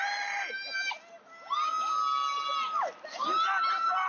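Spectators shouting high-pitched cheers of encouragement to passing runners. A short yell comes first, then one long held shout of over a second, then more yelling near the end.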